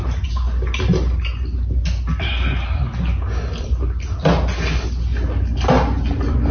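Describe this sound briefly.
People eating noodle soup: wet slurping and chewing, with spoons scraping and clinking against metal bowls, a few louder clinks standing out.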